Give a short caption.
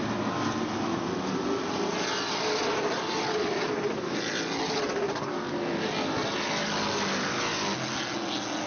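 A pack of Pro Truck race trucks racing, their engines running hard together, the pitch rising and falling as they pass and go round the turns.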